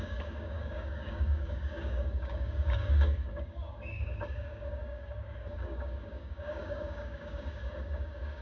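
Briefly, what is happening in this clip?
Ice hockey play: skates scraping on the ice, with a few sharp clacks of sticks and puck.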